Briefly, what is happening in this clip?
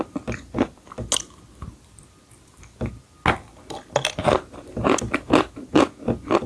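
Close-up crunching and chewing of white Malomikhailovsky edible chalk: a dense run of dry, crisp crunches as the pieces are bitten and ground between the teeth.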